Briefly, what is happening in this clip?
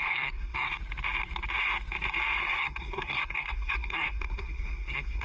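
ATV engine running under throttle on a rough trail, with knocks and rattles over bumps and splashing as it drives through mud and standing water.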